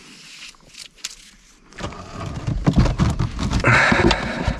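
Gear being handled against a canoe's hull. It is faint for the first two seconds, then turns into irregular knocks, thumps and rubbing as hands work at the bow.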